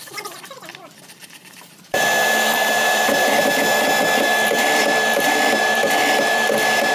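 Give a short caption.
Hollow-chisel mortising machine running and boring a mortise into a hardwood block: a steady motor sound with a constant high whine and a dense crackle of wood chips.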